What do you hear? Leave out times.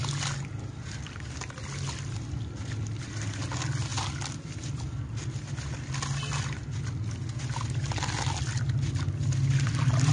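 Hands crumbling and rubbing wet sand-cement chunks over a basin of water: gritty crunching and scraping mixed with water sloshing and dripping, over a steady low rumble.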